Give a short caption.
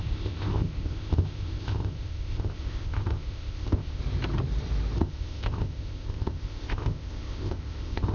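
Inside a car cabin driving on a wet road in heavy rain: a steady low rumble of road and engine noise, with raindrops ticking on the windscreen and roof throughout.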